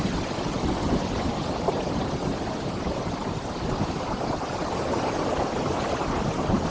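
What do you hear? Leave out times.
Sea waves breaking and washing over a rocky shore.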